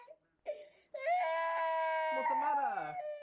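A toddler crying hard: a long wail falling in pitch, a brief catch of breath, then a second, higher wail held for over a second before it sinks away near the end.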